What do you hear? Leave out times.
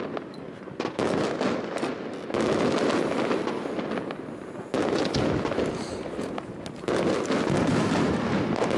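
Aerial firework shells bursting one after another, each a sudden bang that fades away.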